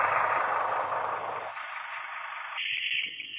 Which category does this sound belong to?
Soundscapes > Urban